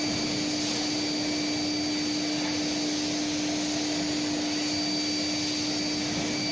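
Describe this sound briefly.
Induction billet heating furnace line running.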